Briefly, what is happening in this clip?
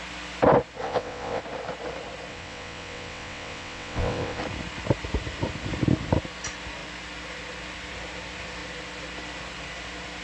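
Steady hiss and low electrical hum of an ROV control-room audio feed, broken by scattered clicks and knocks.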